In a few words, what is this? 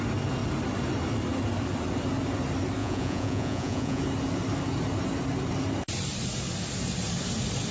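CNC machine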